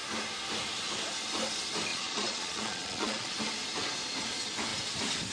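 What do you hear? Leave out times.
BR Standard Class 9F 2-10-0 steam locomotive no. 92212 approaching, with a steady steam hiss and soft exhaust chuffs, growing louder as it draws near.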